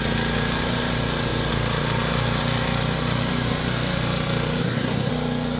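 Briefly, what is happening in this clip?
Gas-engine walk-behind snowblower running steadily while it throws snow.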